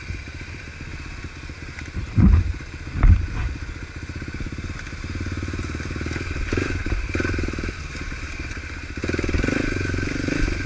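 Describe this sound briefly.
Dirt bike engine running at low speed along a rough trail. Four sharp knocks cut through it.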